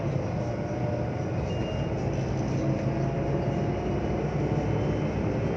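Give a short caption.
Daewoo BH115H city bus under way, heard from inside: the diesel engine runs under the loud whine of its Voith automatic gearbox, the whine's pitch slowly rising and falling as the bus changes speed.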